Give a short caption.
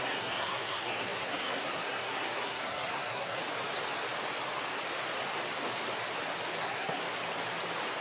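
River water flowing.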